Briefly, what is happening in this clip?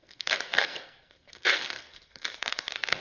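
Packing tape and plastic wrapping being torn and crinkled off a parcel by hand, in repeated irregular rips and rustles.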